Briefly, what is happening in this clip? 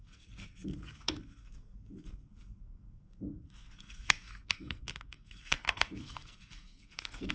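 Hard plastic toy guns knocking and clacking against each other as they are handled in a cardboard box.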